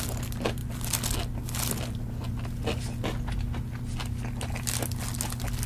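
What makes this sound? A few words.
eating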